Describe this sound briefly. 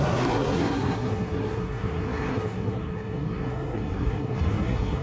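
A field of dirt-track race cars running laps, engines revving up and down as they pass the grandstand.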